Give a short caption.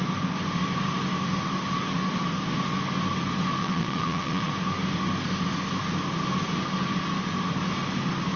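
Steady background hum and hiss, with a faint high whine held at one pitch throughout.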